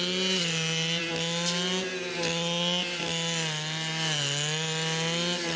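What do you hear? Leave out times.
Brush cutter engine running at high revs while mowing thick brachiaria grass, its pitch wavering up and down as the cutting head bites into the grass.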